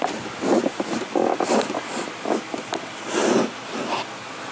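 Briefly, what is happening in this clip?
Handling noise close to the microphone: irregular scrapes, rustles and taps as the phone is moved about.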